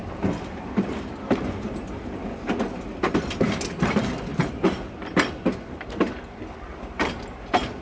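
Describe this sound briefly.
Train wheels clacking over rail joints and through switches on narrow-gauge track.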